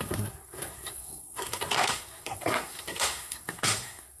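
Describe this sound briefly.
Repeated knocks and plastic clatter from handling the opened plastic housing and power cable of a CNY E900 embroidery machine.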